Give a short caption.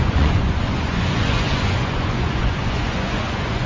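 Ocean waves breaking and washing against the rock cliff below, with steady wind rumble on the microphone.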